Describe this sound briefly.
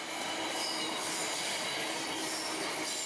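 A long freight train of boxcars and refrigerated vans rolling past, its wheels on the rails giving steady squealing tones over the rolling noise. The sound dips briefly a few times.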